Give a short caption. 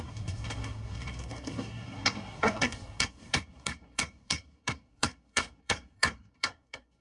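Hammer blows on metal.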